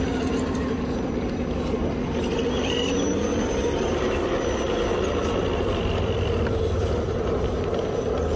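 An RC crawler's electric motor and gearbox whining steadily as it drives, the pitch rising about three seconds in.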